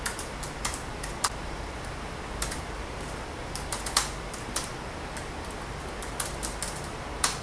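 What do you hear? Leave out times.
Typing on a laptop keyboard: irregular key clicks at an unhurried pace, a few standing out louder than the rest, over a low steady hum.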